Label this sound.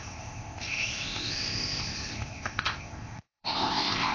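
toy helicopter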